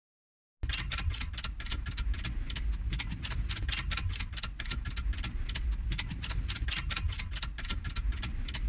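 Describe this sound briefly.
Shop press bending a square steel bar.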